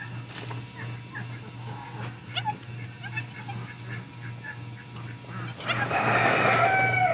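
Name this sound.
goat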